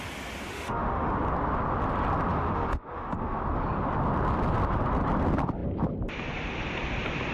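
Loud rushing whitewater of a mountain river in spate, a dense rumbling noise with no pitch, changing abruptly about one, three and six seconds in.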